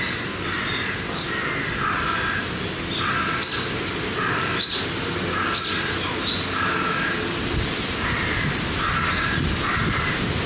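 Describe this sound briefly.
Animal calls.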